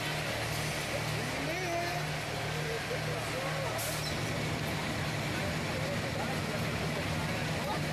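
A fire engine's diesel running steadily at pump speed, a continuous low drone, while it supplies the charged hose lines. Faint voices come and go over it.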